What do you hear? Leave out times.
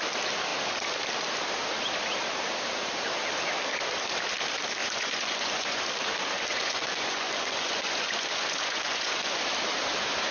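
Steady outdoor patter: a dense hiss of fine crackles like light rain falling on water and leaves, even throughout, with no clear calls.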